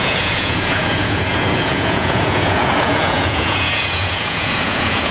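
Double-stack intermodal freight train's well cars passing at speed, the wheels rumbling and clattering over the rails as the tail end goes by and the noise carries on after it.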